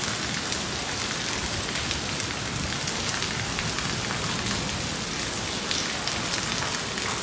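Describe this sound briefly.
Heavy rain falling steadily on leaves and a roof, with scattered drops ticking.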